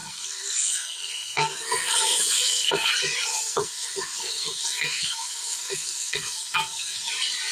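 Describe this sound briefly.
Chicken chunks sizzling in hot olive oil in a stainless steel pot.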